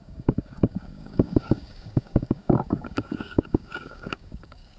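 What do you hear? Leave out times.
Camera audio underwater.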